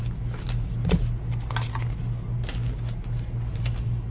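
Baseball trading cards being handled and slid against one another: scattered small clicks and rustles, with a sharper click about a second in and another near the end, over a steady low hum.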